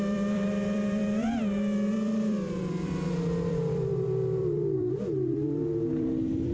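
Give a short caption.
FPV quadcopter's brushless motors and propellers, heard from the GoPro on board, whining steadily with brief rises in pitch as the throttle is punched.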